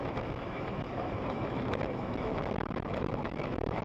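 Steady road and wind noise of a moving car as picked up by a dashboard camera, an even rushing sound with a few faint ticks.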